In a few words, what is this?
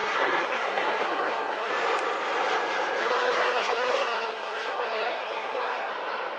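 jet airliner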